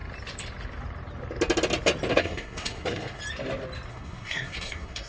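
Metal construction-site background: metal tools and parts clinking and rattling, with a quick flurry of clicks about one and a half seconds in, then a couple of short squeaks and scattered ticks over a steady low rumble.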